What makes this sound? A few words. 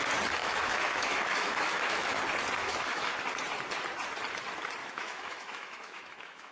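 applause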